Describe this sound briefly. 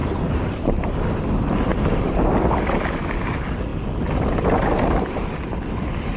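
Wind rushing over the microphone with tyre and trail noise from a mountain bike riding down a trail, swelling and easing irregularly with a couple of brief lulls.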